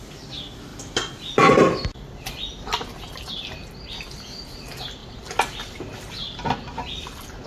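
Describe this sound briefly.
Metal bowl and silicone spatula scraping and knocking against a stainless steel pot as marinated raw chicken is scraped in and stirred.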